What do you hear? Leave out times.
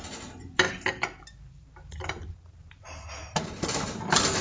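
Metal fork clinking and scraping against an aluminium roasting pan as roasted pork ribs are lifted out.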